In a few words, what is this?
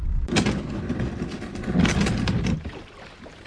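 vehicle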